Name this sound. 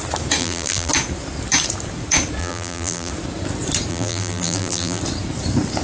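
clicks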